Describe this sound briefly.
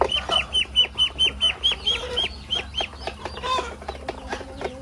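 Muscovy ducklings peeping in runs of quick, high repeated calls, with short clicks of bills pecking grain against a metal basin.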